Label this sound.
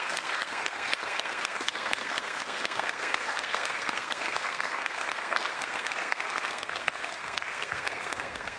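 applause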